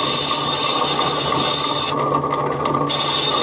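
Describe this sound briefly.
Stepper motor driving 3D-printed reduction gears on a homemade turntable, running with a loud steady mechanical whirr, over the scratchy hiss of the needle on a 45 rpm record.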